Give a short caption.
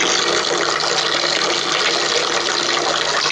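A bathtub tap is opened and water runs from the spout into the tub.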